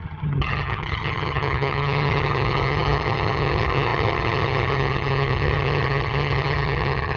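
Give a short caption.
Belarus diesel tractor engines run at full throttle under heavy load, straining to pull a badly stuck, loaded trolley.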